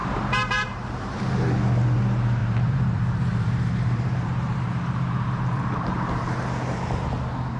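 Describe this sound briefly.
Cars driving across a road bridge, their tyre and engine noise swelling and fading as they pass.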